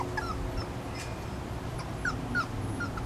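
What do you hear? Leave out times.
Young puppies whimpering.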